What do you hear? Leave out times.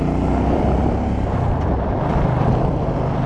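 Suzuki Boulevard C50's 805 cc V-twin engine heard from the rider's helmet while riding.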